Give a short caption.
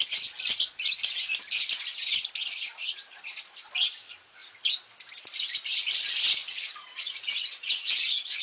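A flock of masked and Fischer's lovebirds chattering: many shrill, high-pitched calls overlapping almost without pause, dropping off briefly a couple of times.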